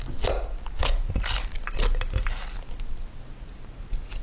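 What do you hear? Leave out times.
Thick pink slime, with clay, eyeshadow and glitter mixed in, being squished, folded and stretched by hand, giving dense, irregular sticky clicks and pops as air pockets burst.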